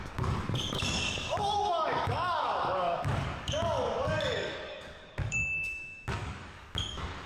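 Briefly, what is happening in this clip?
A basketball dribbled on a hardwood gym floor in a long run of sharp bounces, with short high squeaks from sneakers on the court.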